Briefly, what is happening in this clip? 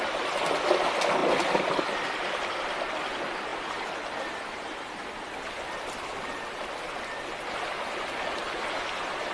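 Shallow rocky stream rushing and babbling over stones.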